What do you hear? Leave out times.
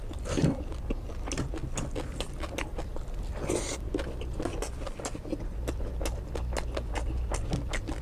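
Close-miked eating sounds: wet chewing, mouth smacks and crunches of fried fish and rice eaten by hand, with fingers working rice on a steel plate.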